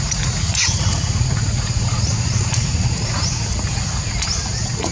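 Outdoor ambience: a steady low rumble under a short, high rising chirp that repeats about twice a second. Two sharp clicks stand out, a louder one about a second in and another near the end.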